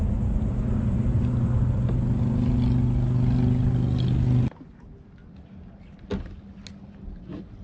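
Steady rumble of road traffic on the highway bridge overhead, with a low hum. It cuts off abruptly about four and a half seconds in, leaving a much quieter background with a few faint clicks.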